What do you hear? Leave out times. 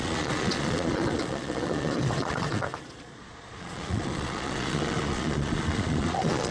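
Massey Ferguson 6480 and Valtra N163 tractors running as they work a field, pulling a destoner and a bed tiller.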